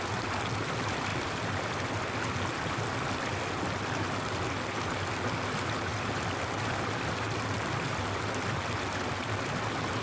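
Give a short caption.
Artificial rain falling steadily from overhead spray pipes onto the people and floor of a rain-bath enclosure: an even, unbroken rush of falling water.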